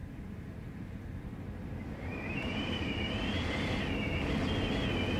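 Wind howling through the gaps of a cabin door: a low rumbling gust that builds about halfway through, joined by a high whistle that wavers up and down in pitch.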